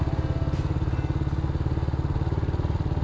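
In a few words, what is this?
motorcycle engine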